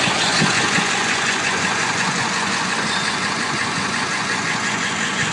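Ford F-350's 7.3-litre Power Stroke V8 turbodiesel idling steadily.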